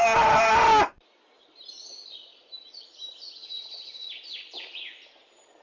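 A loud yell lasting about a second, then many birds chirping and singing over a faint steady hiss.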